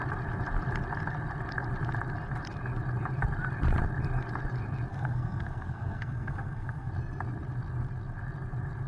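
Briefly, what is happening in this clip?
Steady muffled rumble of wind and tyre noise from a camera riding on a bicycle over wet pavement, with a few sharp knocks from bumps scattered through.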